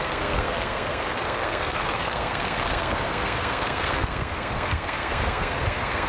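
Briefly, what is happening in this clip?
Strong wind buffeting the microphone in gusts over the steady rush of heavy surf breaking in a storm.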